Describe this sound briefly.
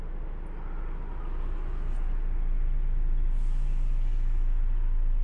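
Scania R490's straight-six diesel idling steadily, heard from inside the cab.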